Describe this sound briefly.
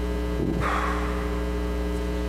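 A man's breathing picked up by the lectern microphone as he holds back tears.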